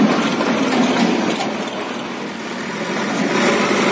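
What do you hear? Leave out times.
Diesel engines of farm tractors and a backhoe loader running steadily.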